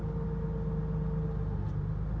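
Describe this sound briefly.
Tractor engine running steadily while driving a round baler, heard from inside the cab.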